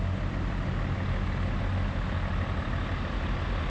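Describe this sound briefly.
Heavy diesel truck engine idling: a steady low hum with hiss.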